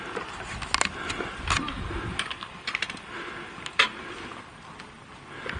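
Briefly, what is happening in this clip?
Scattered clicks and crunches of footsteps and small stones on a loose rocky slope, with faint voices in the distance.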